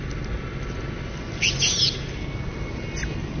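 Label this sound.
monkey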